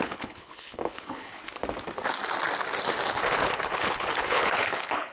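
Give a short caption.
A cardboard shipping box being handled and opened: irregular knocks, thumps and scrapes of the box and its flaps.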